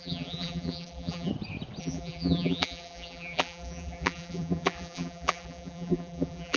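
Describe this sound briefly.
Small hatchet chopping wood on a tree stump.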